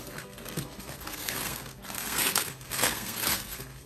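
Plastic poly mailer bag crinkling and rustling as hands handle and pull it open, louder in the second half.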